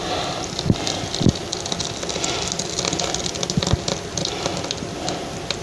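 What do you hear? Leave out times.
Thick egg and cream batter poured from a glass bowl onto diced bacon in a pan: faint wet pattering and small clicks.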